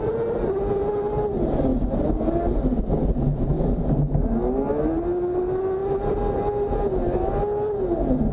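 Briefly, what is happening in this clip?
Speedcar Xtrem racing buggy's engine, heard from on board while racing on dirt, its revs rising and falling again and again through the corners over a steady rumble.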